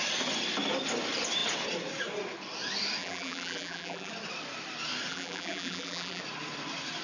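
Two electric radio-controlled monster trucks racing on a concrete floor, their motors and drivetrains whining and rising and falling in pitch over the rumble of the tyres. It is loudest in the first couple of seconds, then eases off.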